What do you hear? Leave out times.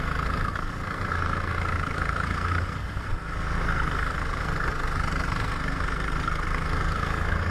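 Racing kart engine running on track, its pitch rising and falling as it accelerates and lifts, heard from a helmet-mounted camera in its housing.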